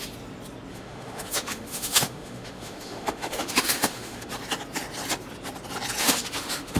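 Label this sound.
plastic wrapper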